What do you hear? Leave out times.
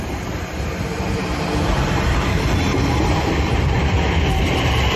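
Elizabeth line Class 345 electric train approaching and running past along the platform.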